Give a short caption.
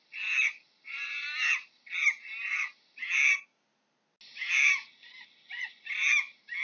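Monkey calls.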